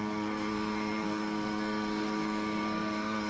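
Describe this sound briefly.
Motorized bicycle's small engine running at a steady cruising speed with an even, buzzing pitch.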